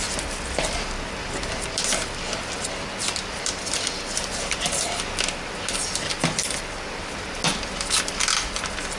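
Paper masking tape being handled and wound around an appliance cord: a faint rustle with scattered sharp clicks and ticks, several close together past the middle.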